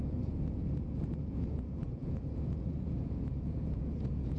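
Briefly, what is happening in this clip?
Steady engine and airflow noise of an Airbus A320 in flight, heard inside the passenger cabin, with most of the sound low and rumbling.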